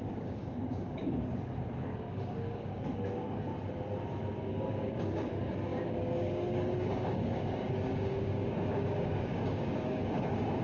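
SRT Red Line electric commuter train running, heard from inside the carriage: steady wheel-and-rail rumble with a faint motor whine rising in pitch as it gathers speed, growing a little louder.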